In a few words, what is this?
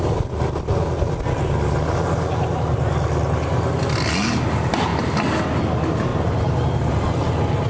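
car engine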